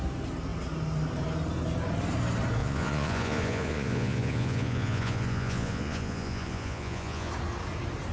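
A motor vehicle running, its steady low hum growing louder about two and a half seconds in and fading again a few seconds later.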